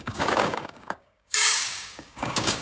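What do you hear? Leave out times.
Dry dog kibble being scooped and poured into stainless steel dog bowls, a rattling clatter that comes and goes in a dozen or so bursts.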